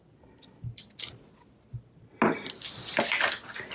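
A measuring teaspoon of salt being tipped into a small ceramic bowl: a few faint ticks, then a sharp click of the spoon on the bowl about two and a half seconds in, followed by a short rustle of falling salt grains.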